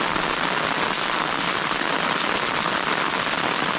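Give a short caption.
Steady rain falling, an even, unbroken hiss of drops with no let-up.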